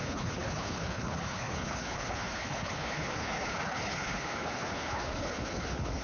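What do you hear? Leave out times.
Sea waves breaking and washing up a sandy beach in a steady, loud rush of surf, with wind rumbling on the microphone.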